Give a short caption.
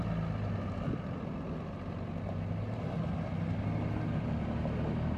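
5.9-litre Cummins inline-six turbodiesel of a 2003 Dodge Ram 3500 idling at a steady pitch.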